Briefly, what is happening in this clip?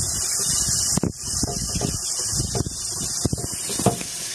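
Water spraying steadily from a hand-held shower head onto a small dog's wet coat in a tub.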